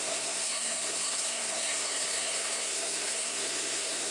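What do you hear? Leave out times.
Hegner scroll saw running and cutting a wooden board with a number 5R blade: a steady hissing sound over a constant hum.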